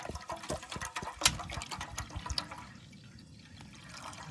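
Water poured from a plastic bottle into a metal camping pot, splashing irregularly, with one sharp click about one and a half seconds in. The pouring grows quieter for the last couple of seconds.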